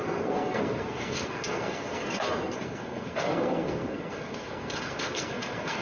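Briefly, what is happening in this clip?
Container wagons of a freight train rolling past close by.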